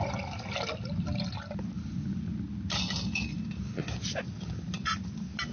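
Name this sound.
pouring liquid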